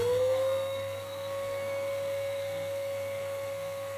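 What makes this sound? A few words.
balloon pump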